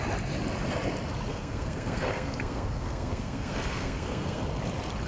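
Wind buffeting the microphone over the wash of sea water, a steady rumbling noise with a few soft swishes.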